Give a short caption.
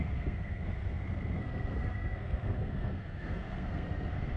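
Motorcycle running at a steady cruising speed with road and wind rumble and a steady high whine.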